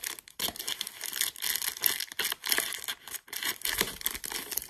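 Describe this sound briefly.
Clear plastic bags crinkling and rustling as hands handle the bagged Beyblade tops, with a steady run of sharp crackles.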